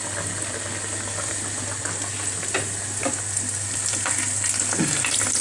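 Pizza fritta dough frying in hot oil in a pan: a steady sizzle with crackles and pops that grow thicker and louder in the second half.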